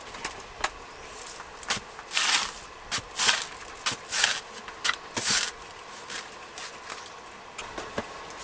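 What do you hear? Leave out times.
Young green coconuts being shaved against a fixed upright blade.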